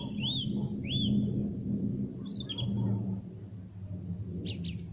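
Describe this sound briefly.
Nightingale singing.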